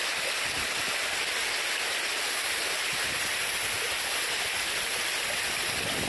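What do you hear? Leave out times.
Steady outdoor background hiss.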